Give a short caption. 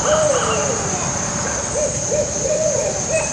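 A pair of barred owls calling together.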